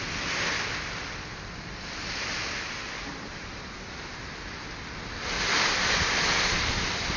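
Heavy rain and gusting wind of a nor'wester storm: a steady rush that swells in gusts and grows louder about five seconds in. Near the end, wind buffets the microphone with low, uneven thumps.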